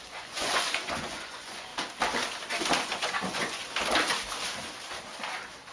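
A dog excitedly going after balloons, whimpering and scuffling in a run of short, uneven bursts.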